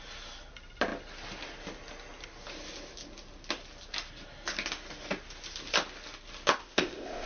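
A cardboard mailer being cut open along its packing tape with a small blade, then the cardboard flap pried up: irregular sharp crackles, scrapes and rustles of cardboard and tape.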